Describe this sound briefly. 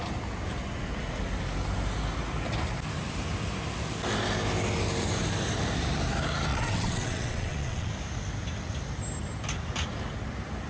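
City road traffic: cars, buses and motor scooters running past in a steady rumble.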